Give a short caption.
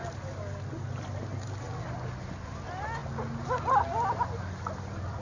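Scattered voices over a steady low hum.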